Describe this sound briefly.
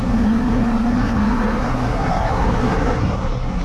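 Straight-six engine of a BMW E36 Spec3 race car at racing speed, heard from inside the stripped cockpit. The engine note climbs through the gears and drops at each shift.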